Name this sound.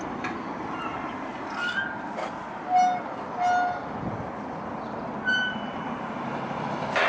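ambience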